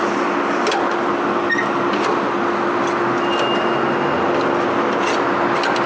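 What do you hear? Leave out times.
Plastic condenser fan shroud being handled and worked into place against the radiator: scattered light clicks and knocks.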